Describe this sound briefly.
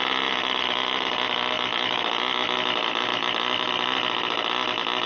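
Mills 1.3 cc two-stroke model diesel engine running under load with its propeller.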